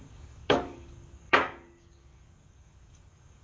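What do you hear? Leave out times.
Small metal parts and tools knocked and set down on a workbench: six sharp clinks and taps.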